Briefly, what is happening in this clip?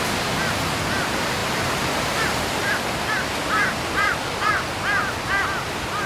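Steady wash of surf on a beach.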